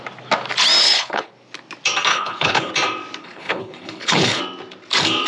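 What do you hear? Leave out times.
Cordless power driver spinning out the 8 mm bolts on a portable generator's air filter box.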